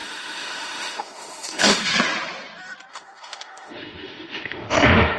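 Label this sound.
rifle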